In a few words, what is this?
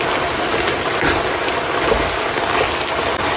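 frying pan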